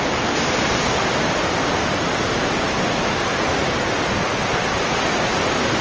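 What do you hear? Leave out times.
Heavy ocean surf breaking and washing over shoreline rocks: a steady, continuous rush of white water with no single wave standing out.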